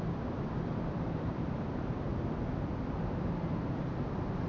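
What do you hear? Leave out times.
Railway station ambience: a steady low hum and rumble that keeps an even level throughout, with no sudden events standing out.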